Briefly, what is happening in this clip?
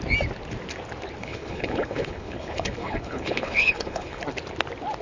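Mallard ducks and mute swans calling here and there.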